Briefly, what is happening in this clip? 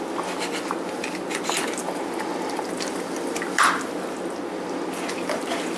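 A knife cutting and scraping along the bones of a raw turkey as it is deboned, giving scattered irregular clicks and soft wet sounds over a faint steady hum.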